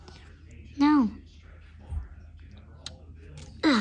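A child's voice gives one short exclamation falling in pitch about a second in, amid soft whispering and a few faint clicks of plastic toys being handled. Another voice starts near the end.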